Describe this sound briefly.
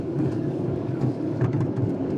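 Roller coaster train rumbling along its track, heard from aboard the car, with a few sharp clacks; the rumble grows gradually louder.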